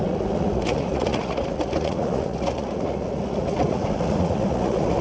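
Summer toboggan sled running fast down a stainless steel trough: a loud, steady rumble with a hum underneath and scattered rattling clicks.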